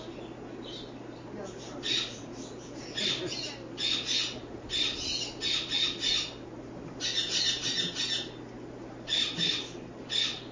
Ditmars Steinway, Queens, NY, USA - Petland Discount Aquarium and Bird Section
Petland Discount Aquarium and Bird Section